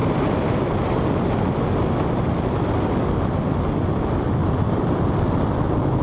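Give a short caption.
Harley-Davidson Sportster V-twin, bored out to about 90 cubic inches with Red Shift 643 cams, under way at speed.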